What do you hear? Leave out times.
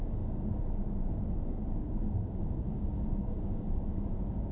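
A car driving at a steady pace: an even, low rumble of engine and tyre noise that holds steady throughout.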